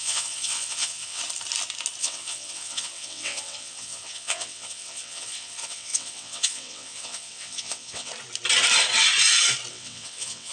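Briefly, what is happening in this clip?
Roti toasting in a little oil on a black pan: a steady faint sizzle with scattered small crackles.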